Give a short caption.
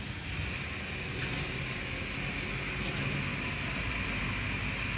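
DIY dual-boiler espresso machine running with a steady low hum.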